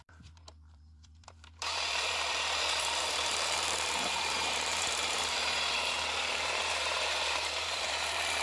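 Hyper Tough 20-volt cordless hedge trimmer switching on suddenly about two seconds in, then running steadily, its reciprocating blades cutting through thick weed and grass stems.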